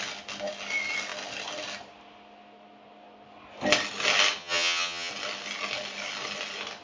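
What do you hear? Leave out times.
Wire-feed welder laying welds on steel bodywork.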